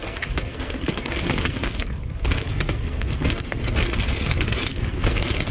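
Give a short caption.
Mountain bike riding fast over a dirt trail: a steady low wind rumble on the camera microphone, with tyre noise and frequent sharp rattles and clicks as the bike jolts over bumps.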